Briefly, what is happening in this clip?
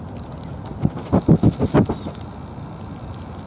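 Red wolf sniffing and nosing right at the camera.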